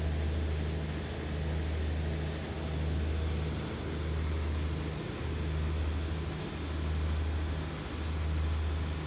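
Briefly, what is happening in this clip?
Diesel engines of a standing State Railway of Thailand passenger train idling.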